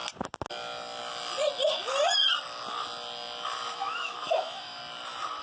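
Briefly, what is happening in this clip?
Corded electric hair clipper buzzing steadily as it cuts hair.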